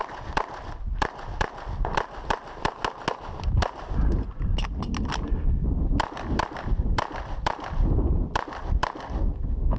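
CZ 75 SP-01 9mm pistol firing a fast string of shots, mostly in quick pairs. About halfway through there is a pause of about two seconds, then the pairs resume.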